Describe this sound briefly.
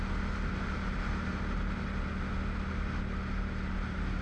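Motorcycle engine running at a steady cruising speed, with a constant rush of wind over a helmet-mounted camera.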